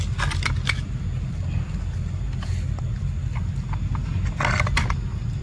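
Dry leaves and loose tile fragments crackling and clicking as a baby monkey scrabbles through them, over a steady low rumble, with the densest burst of crackles about four and a half seconds in.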